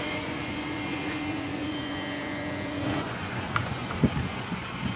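RC model airplane's propeller motor running overhead with a steady whine, which cuts off suddenly about three seconds in. A low rumbling noise with a few short thumps runs underneath.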